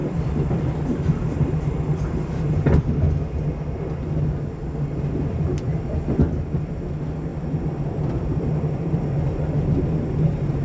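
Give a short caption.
Running noise inside a sleeper-train passenger coach moving at speed: a steady low rumble from the wheels on the rails, with a few sharp clicks.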